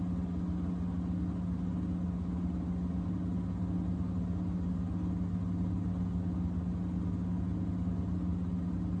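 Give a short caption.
Miele W4449 front-loading washing machine running a Hygiene 60°C wash: a steady low hum with a faint pulsing above it, with no pauses or changes.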